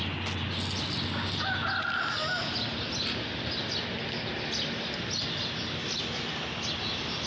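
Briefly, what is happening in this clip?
Outdoor morning street ambience.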